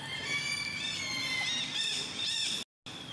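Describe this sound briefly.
Baby long-tailed macaque crying.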